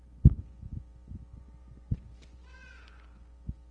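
Steady electrical mains hum from a microphone and PA system, broken by several dull thumps, the loudest about half a second in, others around one and two seconds and one near the end: handling noise on a handheld microphone as the hands move over papers on the pulpit.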